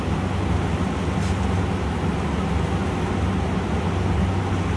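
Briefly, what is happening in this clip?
Steady low machinery drone with a hum of several low tones, even in level throughout.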